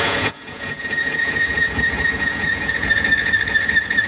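Metal lathe cutting a chaff cutter rotor hub: the tool on the spinning workpiece gives a steady high-pitched squeal over the running machine. The sound drops out briefly about half a second in, and the squeal then holds to the end.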